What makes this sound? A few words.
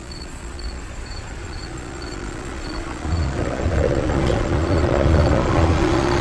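car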